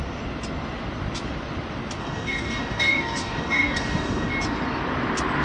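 Norfolk Southern freight train rolling slowly through a rail yard: a steady rumble that grows louder as it approaches, with short high-pitched tones coming and going in the second half.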